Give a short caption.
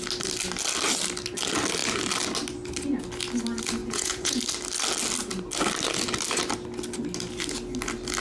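Foil wrappers of trading-card packs crinkling in repeated short bursts as they are handled and opened.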